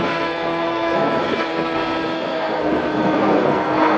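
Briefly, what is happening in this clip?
Bixler RC plane's brushless electric motor and propeller running at a steady high whine, picked up by the onboard camera, with repeated gusts of wind buffeting the microphone.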